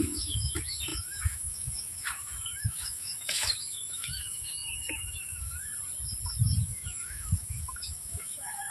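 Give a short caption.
Village birds: a rooster crowing, with small birds calling a short wavering phrase again and again.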